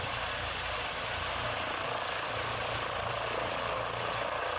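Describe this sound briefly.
Eurocopter EC155 (Airbus H155) helicopter in a low hover: a loud, steady mix of its twin turboshaft engines' whine and the noise of the main rotor and the Fenestron tail rotor.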